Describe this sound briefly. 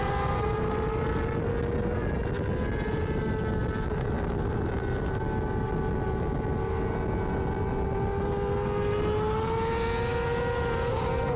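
Onboard sound of a Yamaha R6's inline-four engine running near the top of its rev range at racing speed, its pitch rising and falling through the corners.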